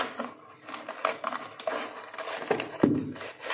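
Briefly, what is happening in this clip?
Cardboard and paper packaging being handled: a product box slid out of its outer packaging and opened.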